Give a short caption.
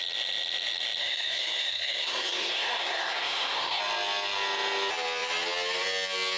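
Low steady hum with a couple of clicks.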